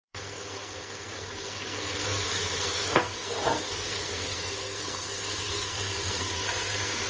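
Soaked, drained lentils sizzling as they are ladled into hot fried masala in an aluminium pressure cooker; the sizzle grows a little louder about one and a half seconds in. A metal ladle knocks on the pot twice, about half a second apart.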